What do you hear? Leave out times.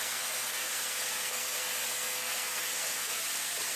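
A blower pushing air through a hose into a handmade wooden air engine as it runs.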